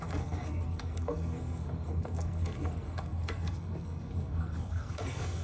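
Scattered light clicks and taps of hands working at a motorcycle's plastic turn-signal and taillight parts, feeling for a release tab, over a steady low hum.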